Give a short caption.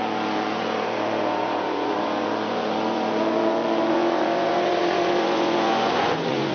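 1970 Chevrolet pickup's engine running at high revs under full load as the truck pulls the weight-transfer sled, with the pitch held high and nearly steady.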